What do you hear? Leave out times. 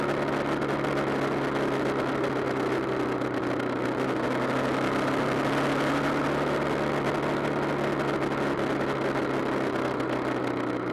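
Motorcycle engine running at steady cruising revs under a rush of wind.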